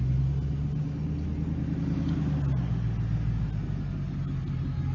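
Land Rover 4x4 engines running at low revs as the vehicles drive slowly across grass: a steady low engine note that changes a little under three seconds in, as one vehicle gives way to the next.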